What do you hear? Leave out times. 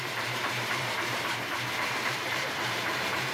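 Steam hissing as it is let into a coal-fired steam tug's cold engine to warm the cast iron up before running, over a steady low mechanical hum.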